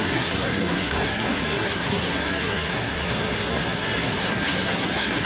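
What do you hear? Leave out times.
Freight locomotive sounding its horn in two blasts.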